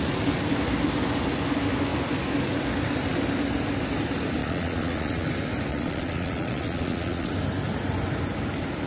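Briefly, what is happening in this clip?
Steady outdoor city ambience: an even rushing noise with a low, steady hum underneath.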